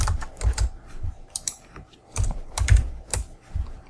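Computer keyboard keys clicking in two short bursts of keystrokes, as a line of code is copied and pasted.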